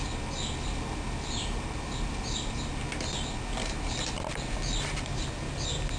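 Small birds chirping, short high calls about once a second, with a brief clatter about four and a half seconds in.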